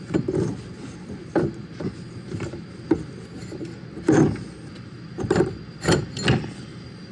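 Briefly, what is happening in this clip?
Irregular metal clunks and knocks as an alternator is worked out of a tight engine bay by hand, its body knocking against the surrounding engine parts.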